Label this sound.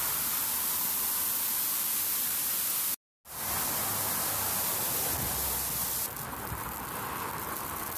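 hiss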